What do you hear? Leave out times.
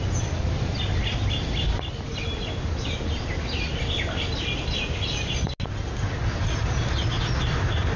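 Small birds chirping in quick, repeated trills over a steady low hum of outdoor ambience.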